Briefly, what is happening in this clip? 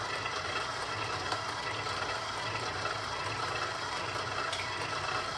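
KitchenAid bowl-lift stand mixer running steadily, turned up a little, its motor humming evenly as it beats batter in a stainless steel bowl.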